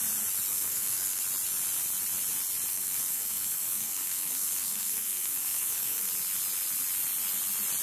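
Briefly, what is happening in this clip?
Loud, steady hiss like static.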